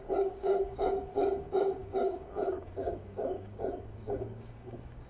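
Howler monkey giving a long run of deep, rhythmic grunting calls, about three a second, fading away near the end.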